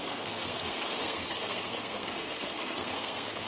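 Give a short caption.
Heavy rain drumming on the car's roof and windshield, heard from inside the cabin as a loud, steady rush.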